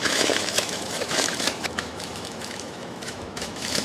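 Aluminium foil crinkling as it is folded and pressed into shape by hand: a dense run of small crackles, busier in the first two seconds and thinning out after.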